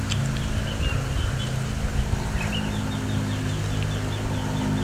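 Outdoor ambience: a steady low hum under a faint hiss, with a quick run of short, high chirps about halfway through.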